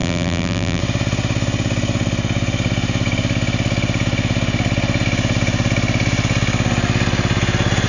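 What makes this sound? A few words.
power tiller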